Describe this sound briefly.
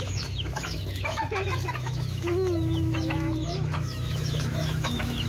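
Caged roosters clucking in short, repeated held calls.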